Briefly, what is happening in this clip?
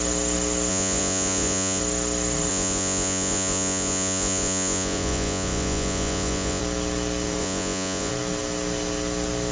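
Steady low electrical mains hum over faint tape hiss, with no programme sound: the blank, no-signal stretch of a VHS tape playback.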